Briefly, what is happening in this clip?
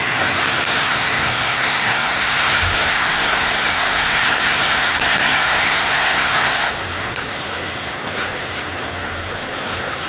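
Chanterelle mushrooms sizzling in a small skillet over a wood campfire, a steady hiss with a few sharp pops from the fire.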